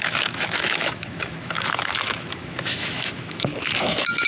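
MRE pouch crinkling as it is torn open and handled, then near the end a handful of wrapped peppermint hard candies spills onto a plate with a quick clatter of clinks.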